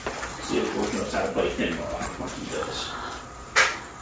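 A dog whining softly in short, wavering sounds, then a single sharp click near the end.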